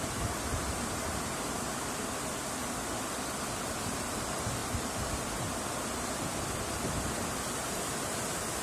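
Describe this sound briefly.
Heavy rain pouring down onto a wet asphalt road and puddles: a steady, dense hiss.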